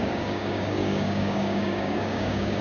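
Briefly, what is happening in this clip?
Coffee roaster's cooling tray running: a rotating stirring arm sweeps freshly roasted beans around the tray, a steady rustle of beans over a constant motor hum.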